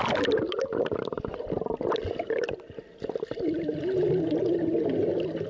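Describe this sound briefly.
Muffled underwater sound from a camera submerged in a swimming pool: water churning and bubbling with many rapid crackles, over a wavering drone.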